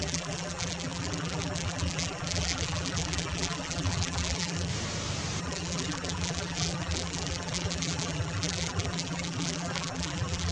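Steady, even hiss with a low hum underneath, unchanging throughout; no animal calls stand out.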